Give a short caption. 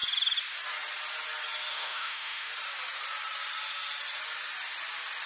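Evening insect chorus: a steady high-pitched drone.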